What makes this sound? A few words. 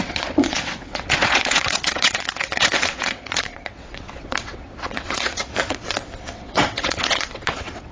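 plastic wrapper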